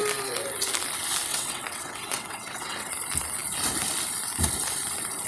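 Steady hiss of falling rain, with two dull low thumps a little past halfway through and about a second later.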